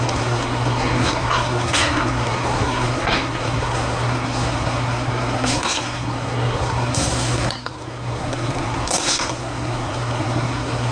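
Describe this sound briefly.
Food sizzling in a frying pan while a spatula stirs it, scraping and clinking against the pan at irregular moments, over a steady low hum.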